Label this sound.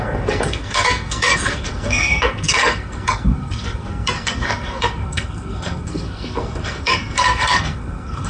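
spoon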